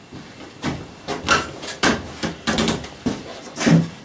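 A screwdriver and hands working at the metal casing of an old Makita belt sander: a string of irregular clicks, scrapes and knocks, the loudest a knock near the end.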